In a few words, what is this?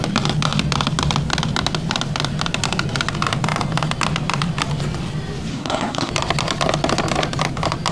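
fingernail tapping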